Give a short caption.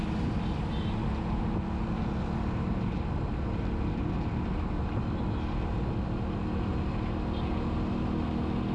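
Steady road noise from a vehicle driving along a busy highway: a continuous engine and tyre rumble.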